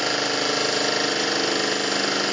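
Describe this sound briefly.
Hydraulic press pump running steadily as the ram's narrow nozzle crushes a motorcycle helmet.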